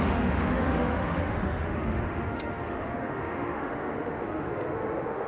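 DC-10 air tanker's three jet engines at takeoff power, a loud, steady roar that slowly grows duller and a little quieter as the aircraft departs.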